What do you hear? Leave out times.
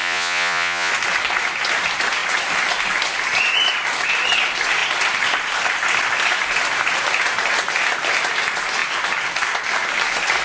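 A theatre audience applauding steadily, a dense sustained clapping.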